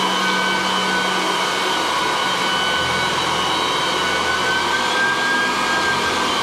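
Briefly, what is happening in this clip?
An electric motor running steadily, a constant whir with a thin whine that wavers slightly in pitch.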